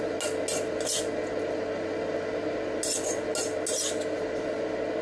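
Metal spatula scraping and clinking against a wok in a series of short strokes as stir-fried green chilli is scooped out into a bowl, over a steady hum.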